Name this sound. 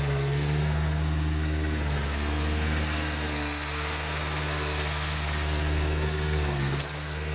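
excavator engine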